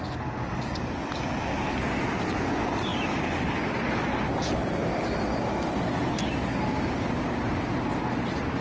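Steady road traffic noise from passing cars, with a few sharp clicks on top.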